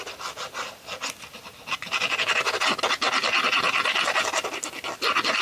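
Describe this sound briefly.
Fine metal-tipped liquid glue bottle squeezed and drawn across cardstock.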